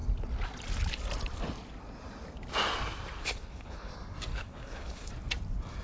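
Wind buffeting the microphone as a low rumble, with a brief rush of noise about three seconds in and a few sharp clicks of handling later on.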